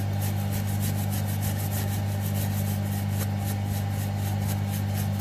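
Toothbrush bristles scrubbing a freshly soldered circuit board in quick, even strokes, several a second, cleaning it after the MOSFET replacement. A steady low hum runs underneath.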